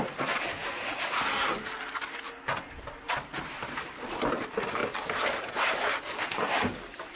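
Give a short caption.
Packing foam and cardboard being pulled out of a large shipping box around a 3D printer: irregular knocks, scrapes and rustles of handling, with several sharper knocks along the way.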